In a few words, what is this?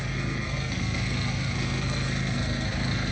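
engine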